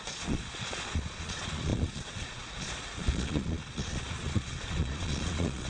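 Wind rumbling on the microphone, with repeated swishes of cross-country skis gliding and poles planting in the groomed snow tracks as the skier strides along.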